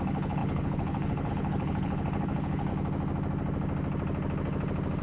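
Small wooden fishing boat's engine running steadily under way, a loud fast even pulse.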